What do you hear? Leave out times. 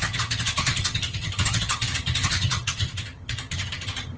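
Typing on a computer keyboard.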